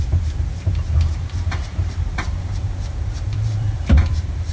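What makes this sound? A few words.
knock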